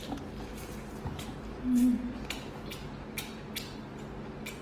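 Cooked lobster claw shell being bitten and cracked: a series of sharp crackling clicks, about two a second, with a brief low hum about two seconds in.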